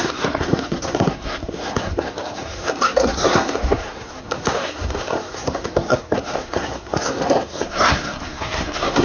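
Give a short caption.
Nylon and cotton fabric rustling and crinkling in irregular handling noises as a zippered bag is pulled right side out through the opening in its lining.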